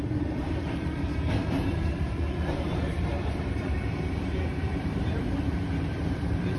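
Cairo Metro Alstom 1981-stock (5700 series) train running, heard from inside the carriage as it pulls out of a station into the tunnel. Wheels on rails make a steady loud rumble, with a low hum running under it.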